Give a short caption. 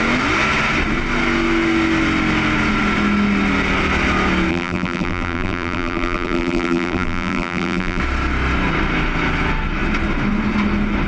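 Stock-car racing engine heard from inside the cockpit, running at low speed before the green flag.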